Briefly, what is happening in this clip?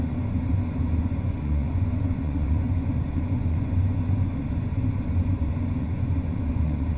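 Steady low rumble of engine and airflow noise in the cabin of a Boeing 737-800 in flight, heard at a window seat beside its CFM56-7B turbofan engine.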